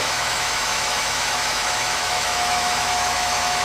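Home-movie film projector running: a steady whir with a constant faint whine over it.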